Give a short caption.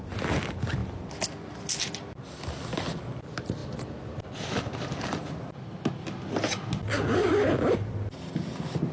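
Close handling noise: irregular rustling and scraping of fabric and plastic, broken by sharp clicks, as a plastic water bottle, a padded laptop sleeve and a canvas tote bag are handled.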